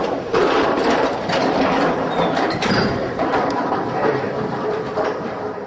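Suzumo SVR-NNY maki rice-sheet robot running with a continuous mechanical clatter. Sharp knocks come about half a second in and again near three seconds.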